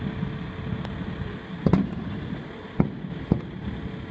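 Aerial fireworks bursting: four bangs at uneven intervals, the loudest about two seconds in, over a steady low background noise.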